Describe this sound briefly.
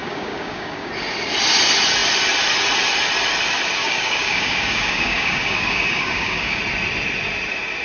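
EP07 electric locomotive and its passenger coaches rolling in and braking to a stop.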